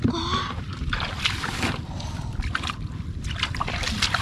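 Shallow muddy water sloshing and splashing in irregular bursts as fish are handled by hand in and around a plastic bucket, with a sharp knock at the very start.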